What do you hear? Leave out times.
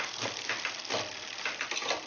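Bicycle drivetrain running in a work stand: an 11-speed chain turning over a Shimano 11-40 cassette through an Ultegra RX800 clutch rear derailleur, with a steady rattle and frequent irregular clicks.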